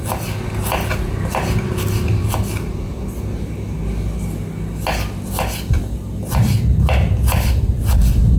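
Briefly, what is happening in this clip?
Kitchen knife slicing peeled ginger thin on a wooden cutting board.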